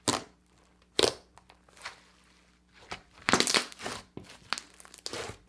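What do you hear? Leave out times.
Slime being kneaded and pressed by hand, giving clusters of sharp crackling, popping clicks with each squeeze and short quiet gaps between.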